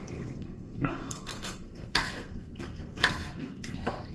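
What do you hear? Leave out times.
Eating at the table: a metal spoon clinking and scraping on stainless steel plates, with chewing and a few sips from a bowl.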